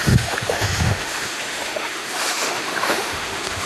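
Shallow rocky stream running as a person wades across it, with a few low thumps in the first second.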